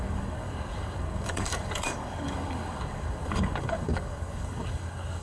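Two sharp clicks about one and a half seconds in, then a few soft knocks of footsteps going up a motorhome's metal entry steps, over a low steady hum.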